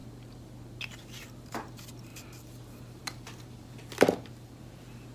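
A few light clicks and knocks of small painting tools handled on a tabletop, the loudest about three and a half seconds in, over a steady low hum.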